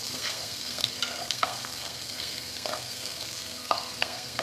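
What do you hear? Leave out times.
Chopped onions sizzling in hot oil in a pan, with a spatula scraping and stirring them in short strokes now and then.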